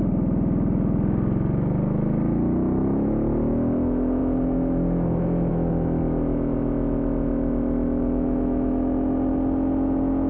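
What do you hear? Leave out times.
Ducati Multistrada 1200S's 1198 cc L-twin engine under way, heard close to the bike.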